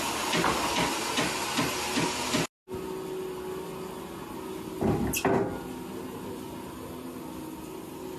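Band sawmill machinery running with a steady hum and a regular knocking about twice a second. After a break, the hum is quieter, and two heavy wooden thuds come about five seconds in as a sawn beam is set down on a wheeled cart.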